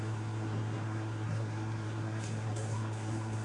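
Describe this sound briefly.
Steady low machine hum in the room, with a few faint, short, soft rustles from gloved hands piling dressed cabbage kimchi into a bowl.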